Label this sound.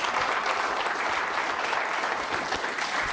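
audience applause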